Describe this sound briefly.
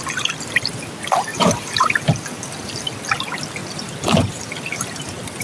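Water dripping and splashing in irregular bursts as a drift gill net is worked in from the water.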